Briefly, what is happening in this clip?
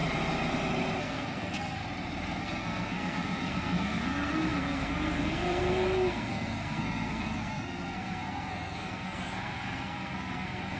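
Tractor engines running.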